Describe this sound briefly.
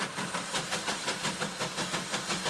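Three-cylinder Bulleid Pacific steam locomotive working a train away from a station, a rapid steady exhaust beat with steam hiss.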